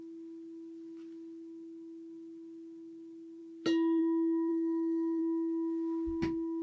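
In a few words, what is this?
singing bowl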